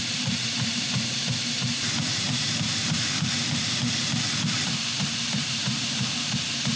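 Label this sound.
belt grinder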